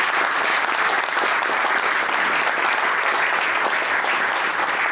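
Audience applauding, a loud, steady clapping of many hands.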